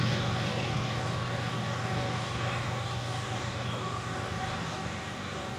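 Diesel engine of Norfolk Southern 8099, a GE ES44AC locomotive working as a rear distributed-power unit, running steadily and fading slowly as the train moves away.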